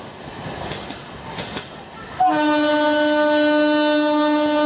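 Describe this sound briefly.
An LHB express passing close by, its coach wheels clattering over the rail joints in a steady clickety-clack.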